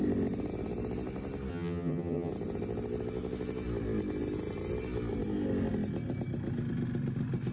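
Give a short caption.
Yamaha F1ZR two-stroke single-cylinder engine running through a new Cminx aftermarket 'standard racing' muffler, blipped up and down in revs several times from idle. Its exhaust note is crisp.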